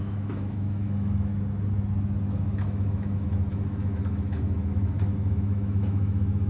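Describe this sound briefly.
Schindler elevator car in motion: a steady low hum inside the car, with a few short sharp clicks.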